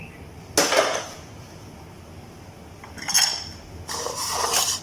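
Kitchen dishes and utensils being handled: a sharp clatter about a second in, then a short clink and a longer scraping sound near the end.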